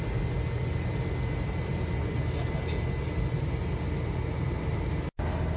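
Cabin drone of a 1983 Daihatsu Taft F50 cruising on the highway: steady, low engine and road noise. The sound cuts out for an instant about five seconds in.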